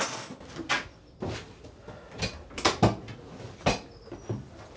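A run of sharp knocks and clunks from objects being handled and set down on a desk, about seven or eight at irregular intervals.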